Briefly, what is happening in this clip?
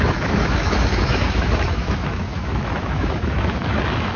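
Riding noise on a moving motorcycle: a steady, loud rush of wind buffeting the microphone over the engine and tyre noise.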